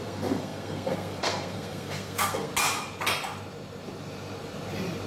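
Kitchen clatter: four sharp knocks between about one and three seconds in, the second pair close together, over a steady low hum while a pot of curry sauce cooks on a gas stove.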